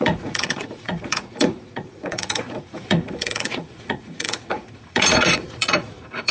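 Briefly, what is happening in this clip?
Ratcheting wrench clicking in quick runs as it turns the nut on the front strut's lower mounting bolt, tightening it during strut installation.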